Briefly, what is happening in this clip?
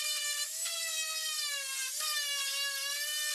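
Electric orbital sander starting up and running on pallet wood, a steady motor whine whose pitch dips briefly now and then as the sander is pressed onto the boards.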